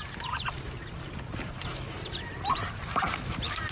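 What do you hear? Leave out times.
Ducklings peeping faintly.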